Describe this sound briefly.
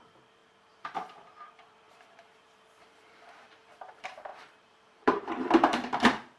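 Hard plastic knocks and clicks from a food processor's clear lid and bowl being handled.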